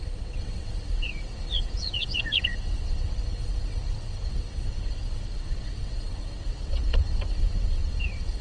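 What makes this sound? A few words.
bird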